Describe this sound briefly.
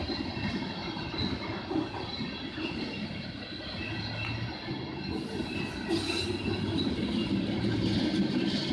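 Tank cars of a BNSF ethanol freight train rolling steadily past, steel wheels clattering over the rails, with a steady high ringing running over the rumble.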